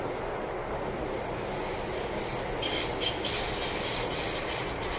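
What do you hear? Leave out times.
MTR M-train (Metro-Cammell EMU) running through a tunnel, heard from inside the car: a steady rumble of wheels on rail.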